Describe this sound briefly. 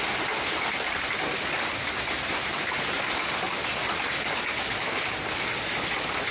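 Hail falling steadily: a dense patter of small hailstones striking the ground and yard, with many fine ticks through it.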